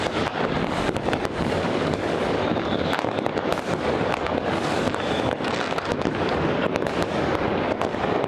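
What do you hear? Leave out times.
Many New Year's Eve fireworks and firecrackers going off at once: a dense, unbroken crackle packed with sharp bangs.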